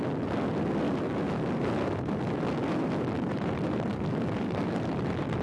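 Steady, loud wind buffeting the microphone of a camera carried on a rigid mountain bike riding fast, mixed with the rush of the ride.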